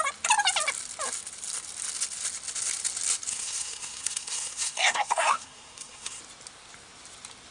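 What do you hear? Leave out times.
Tissue paper rustling and crinkling as it is pulled open and unwrapped.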